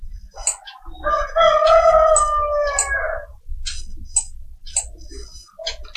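Computer mouse clicking now and then over a low rumble. A steady pitched call in the background, about two seconds long, starts about a second in.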